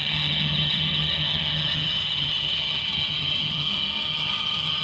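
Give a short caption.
Cordless DeWalt 20V angle grinder with a cut-off wheel cutting into cracked wood-stove plate metal to widen the crack: a steady high whine with the rasp of the disc on the metal.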